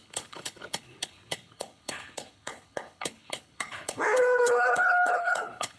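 Wooden pestle pounding green chillies in a wooden mortar, about three dull strikes a second. Past the middle, a held pitched tone with overtones sounds over the pounding for about a second and a half.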